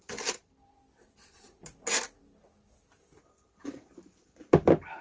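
Plastic tub being handled: a few short scrapes and rustles, then a louder cluster of knocks and scrapes near the end.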